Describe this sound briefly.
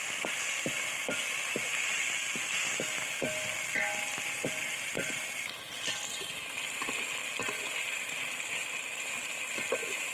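Tomatoes, onion, ginger and garlic sizzling in hot ghee in a metal pot, with repeated sharp clinks and scrapes of a slotted metal spatula stirring against the pot.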